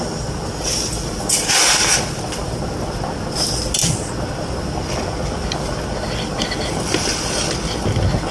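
Salt being added to the cooking pot: a few short rustling, scraping noises, the loudest about one and a half seconds in and a weaker one about three and a half seconds in, with small clicks later.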